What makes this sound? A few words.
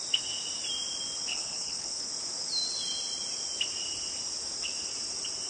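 insects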